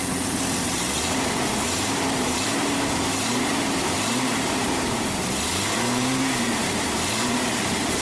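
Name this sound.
car engine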